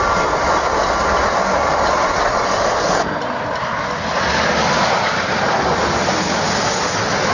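Renfe AVE high-speed electric trains passing at speed: a steady rushing noise of the train and its wheels on the rails. The sound changes abruptly about three seconds in, with less hiss afterwards.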